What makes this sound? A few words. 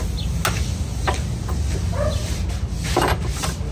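ratchet wrench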